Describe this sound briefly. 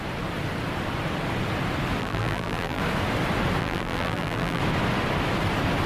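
Waterfalls rushing.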